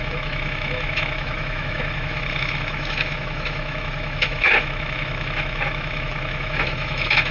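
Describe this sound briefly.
Fishing trawler's engine running steadily, with scattered knocks and clatter on deck.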